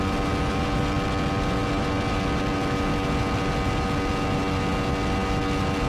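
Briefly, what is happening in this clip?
Yamaha MT-10's crossplane inline-four engine held at high revs near top speed, about 290 km/h, giving one steady, unchanging engine note over a heavy rush of wind.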